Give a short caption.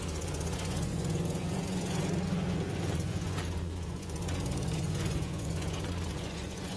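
Truck engine heard from inside the cab while driving through muddy puddles, its pitch rising and falling with the throttle.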